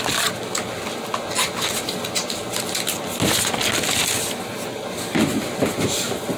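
Rustling and crinkling of makeup packaging being handled and taken out of a box, with scattered clicks and taps and one louder knock about three seconds in.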